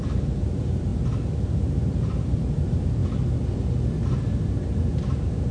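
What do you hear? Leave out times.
Steady low room rumble, the background hum of a large hall.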